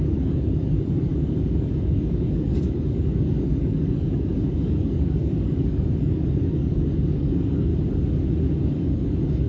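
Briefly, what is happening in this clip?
Steady low rumble of a jet airliner's cabin during descent: engine and airflow noise heard from a window seat.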